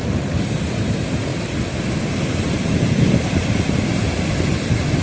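Strong wind buffeting the microphone at sea, an uneven low rumble.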